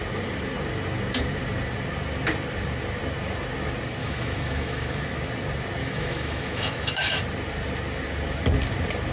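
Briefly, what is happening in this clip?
Water boiling in a frying pan with bean sprouts and meatballs, a steady rushing noise.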